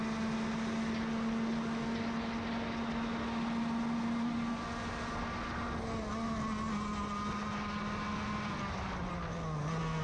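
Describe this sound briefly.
Yamaha KT100 two-stroke kart engine running hard at high revs, its note holding high and steady with small rises and falls.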